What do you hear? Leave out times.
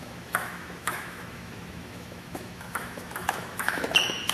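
Table tennis ball clicking off rackets and the table.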